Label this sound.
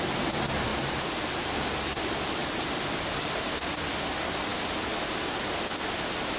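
robin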